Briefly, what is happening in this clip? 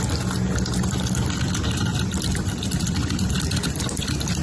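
Kitchen tap running a thin stream of water into a stainless steel sink, a steady splashing hiss, with small irregular clicks and splashes as a cat laps at the stream.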